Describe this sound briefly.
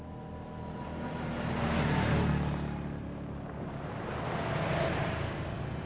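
Several side-by-side UTVs driving past one after another on a gravel road.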